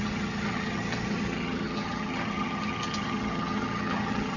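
Small kicker outboard motor running steadily at trolling speed, an even engine hum.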